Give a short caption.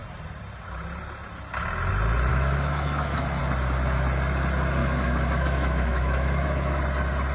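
2002 John Deere 650H LT crawler dozer's diesel engine running.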